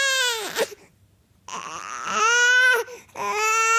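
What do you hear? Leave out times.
Infant crying during tummy time.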